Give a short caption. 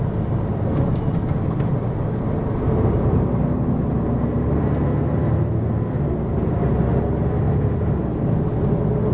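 Hino QKG-LV234N3 city bus running, heard from on board: diesel engine and drivetrain noise, steady, with the engine note shifting up and down.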